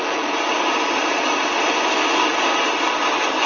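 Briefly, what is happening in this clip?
Butane torch: after a run of clicks and knocks, gas starts to hiss, a sharp click sounds.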